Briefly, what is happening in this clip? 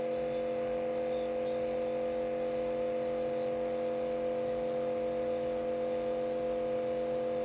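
Benz BZ-8548 high-pressure washer running steadily at full load, blasting water through a 25-degree nozzle at its maximum of about 80 bar. It gives a loud, constant hum at one steady pitch over a spray hiss.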